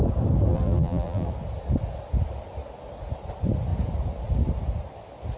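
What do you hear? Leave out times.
Wind gusting across the microphone, a rumbling, uneven rush that comes and goes.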